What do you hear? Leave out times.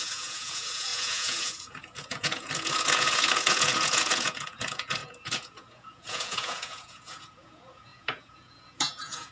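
Metal fork clinking and scraping against a stainless steel bowl in quick, irregular strokes while stirring sliced saba bananas in egg and crumbs.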